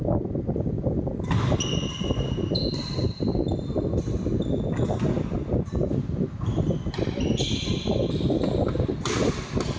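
Badminton doubles rally on a wooden court: shoes squeak again and again on the floor, with sharp racket strikes on the shuttlecock. The squeaks and strikes start about one and a half seconds in, over a steady low rumble.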